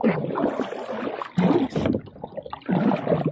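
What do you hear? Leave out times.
Kayak being launched and paddled.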